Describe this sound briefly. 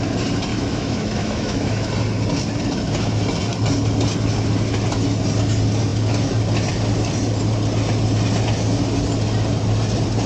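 PHA-20 diesel locomotive running close alongside with a steady low engine drone that grows louder as it draws level, over the rumble of train wheels on the rails.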